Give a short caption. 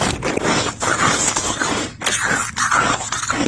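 Chunks of thick freezer frost being squeezed and crushed, giving a run of irregular squeaky crunches.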